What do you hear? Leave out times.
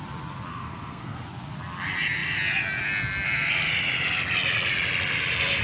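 Sendaren (humming bow) on a flying kite droning as the kite climbs.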